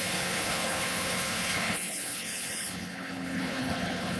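CNC router spindle spinning down after the cut: a steady whine with several tones slowly falling in pitch, over a constant hiss of machine noise that thins a little about three seconds in.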